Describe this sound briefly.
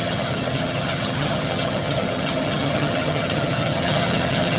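Claas Lexion 450 combine harvester running steadily while harvesting wheat: a deep, continuous engine drone with a steady low hum.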